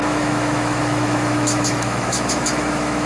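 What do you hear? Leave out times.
Stationary belt sander running steadily, with a harsher grinding that comes and goes several times as the worn tip of a soldering iron is pressed against the belt. The tip is being ground down through old solder to bare copper to clear a pocked, worn face.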